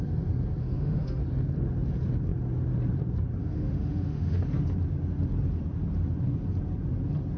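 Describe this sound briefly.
Steady low engine and road rumble of a car, heard from inside its cabin as it creeps along in slow traffic.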